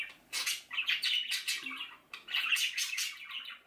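Pet budgerigars chattering: rapid runs of high chirps and warbles broken by short pauses.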